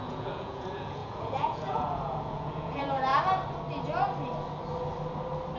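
A Brescia Metro train running along its track, heard from inside the car as a steady low hum and rumble. People's voices break in now and then over it.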